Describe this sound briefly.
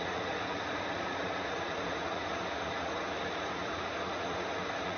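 Harrison M400 lathe running steadily, with a boring bar cutting the bore of a large metal plate spun in the four-jaw chuck.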